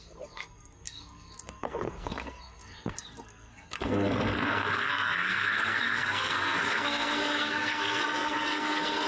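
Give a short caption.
An electric mixer grinder blends apple with sugar and water. First come a few clicks and knocks as the jar is handled.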